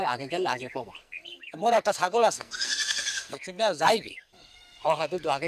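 A goat bleats once, a short wavering call about two and a half seconds in, among men talking.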